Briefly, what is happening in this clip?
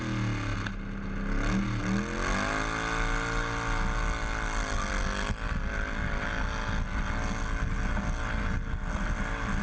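Modified garden tractor engine at full throttle, pulling a weight-transfer sled down the track.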